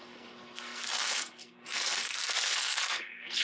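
Three bursts of rustling, rubbing handling noise, starting about a second in, as a set of mandolin tuners on their brass plate is handled and turned over in the fingers. A faint steady hum runs underneath.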